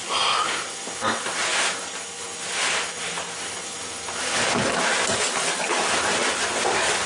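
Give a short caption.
A dog whining in an odd, breathy, Chewbacca-like way while trying to get at his football.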